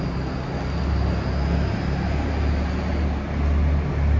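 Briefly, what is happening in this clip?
City buses pulling away.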